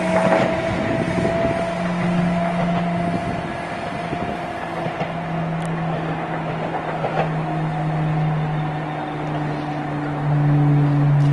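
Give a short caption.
A Chikuho Electric Railway 3000-series articulated tram accelerating past, its traction drive giving a whine that rises slowly in pitch. The wheels click over the rail joints.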